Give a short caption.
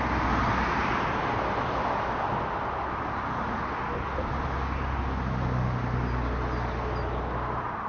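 Steady outdoor town ambience: an even hiss of distant road traffic with a low hum underneath.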